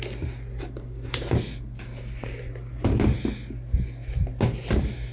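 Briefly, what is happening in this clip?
Handling noise from a knit sneaker being picked up and turned over in the hand: irregular rustles and a few sharp clicks or taps, over a steady low hum.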